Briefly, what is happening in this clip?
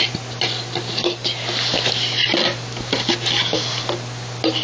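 Plastic stacking rings knocking against the toy's post and base as a ring is worked onto the post: irregular clicks and taps, over a dozen.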